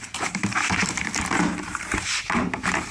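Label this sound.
plastic packaging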